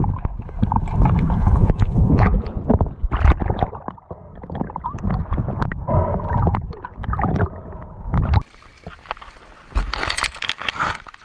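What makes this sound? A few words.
water splashing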